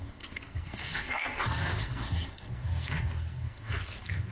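Cardboard packaging being handled and slid open by hand: scattered light clicks and scrapes, the sharpest about one and a half seconds in.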